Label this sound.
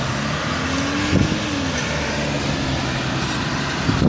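traffic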